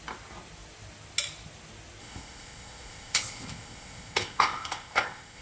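Kitchen utensil clinking and tapping against a dish or bowl during egg-and-eggplant omelette preparation: about eight short, sharp, irregular clinks, the loudest cluster near the end.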